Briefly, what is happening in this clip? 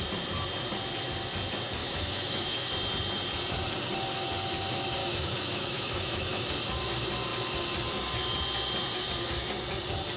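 Helicopter engine and main rotor running steadily at idle on the ramp, heard from close by on the airframe.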